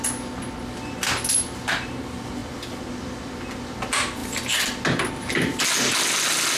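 Metal clinks and clicks as tools and a socket are handled, then, near the end, a Milwaukee cordless impact wrench hammering on the 27 mm axle nut of a Polaris RZR front hub to loosen it, loud and continuous until it cuts off suddenly.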